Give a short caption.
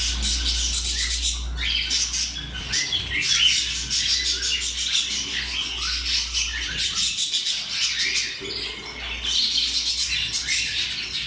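Budgerigars chirping and chattering continuously in many short, high calls, with a low hum underneath at times.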